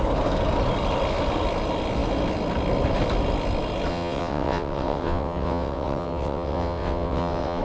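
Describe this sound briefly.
Road bike rolling along a tarmac street, with steady tyre and wind noise on the bike-mounted camera's microphone.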